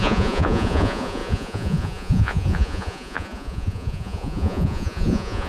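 Mountain bike rolling down a dirt forest trail: low tyre rumble and wind on the microphone, heavier at the start and again near the end, with a few sharp clicks and rattles from the bike.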